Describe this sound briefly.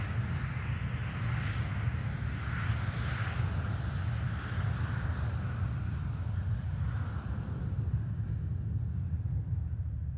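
Aircraft taking off.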